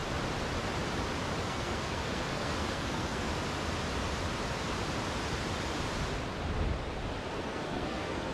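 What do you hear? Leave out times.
Bâlea waterfall rushing: a loud, steady wash of falling water.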